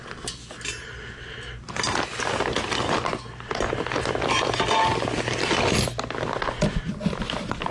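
A squirrel-cage blower wheel and its mounting ring being set down and handled on a plastic drop cloth: a run of light metal clinks and plastic crinkling, with a sharp knock about six seconds in.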